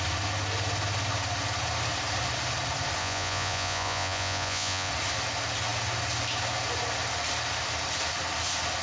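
Covered pot cooking on a stove: a steady low hum and hiss, with a few short hissing spits near the middle and toward the end.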